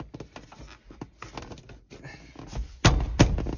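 Small clicks and rattles as the soft-top bow of a Bugeye Sprite is worked by hand, then two heavy thunks close together near the end as it is struck to drive it upward and tension the top.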